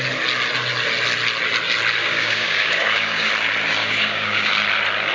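Avro Lancaster bomber's four Rolls-Royce Merlin piston engines running in a low flypast, the engine note sinking slightly in pitch as it passes.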